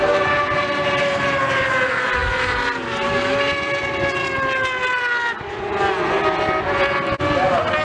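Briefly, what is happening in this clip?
600cc racing motorcycles at high revs passing one after another, each engine note falling in pitch as it goes by, in about five repeated sweeps.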